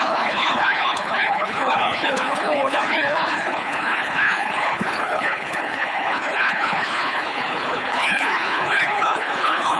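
Indistinct overlapping voices of spectators and young players calling out and chattering around a youth football pitch, with no clear words.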